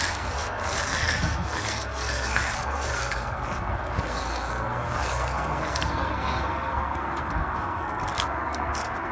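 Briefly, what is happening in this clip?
3-inch steel hand edger scraping along the edge of fresh wet concrete against the wooden 2x4 form, in many short gritty strokes as it rounds off the slab's edge.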